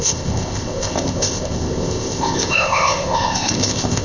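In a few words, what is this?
chicken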